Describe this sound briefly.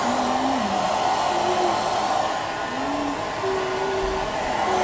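Handheld hair dryer blowing steadily, a loud even rush that eases and swells a little as it is moved around while drying hair.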